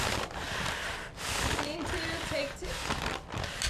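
Rustling and handling noise with faint voices, then a single sharp clack just before the end as the film clapperboard's sticks snap shut.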